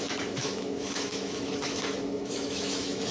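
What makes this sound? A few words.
bubble wrap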